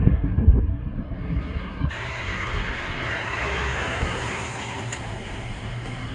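Strong storm wind buffeting the microphone in irregular low rumbling gusts. About two seconds in, the sound changes abruptly to a steady rushing wind.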